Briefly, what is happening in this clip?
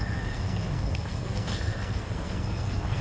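Forest ambience dominated by an insect chirping in runs of rapid, evenly spaced high pulses.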